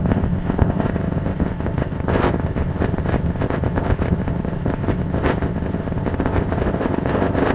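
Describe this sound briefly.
Loud, steady freefall wind rushing over the camera's microphone during a tandem skydive, fluttering on the mic through the later part.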